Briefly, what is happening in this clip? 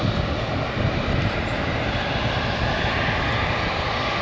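Boeing 777 jet engines running as the airliner taxis, a steady rumble and hiss. It grows louder.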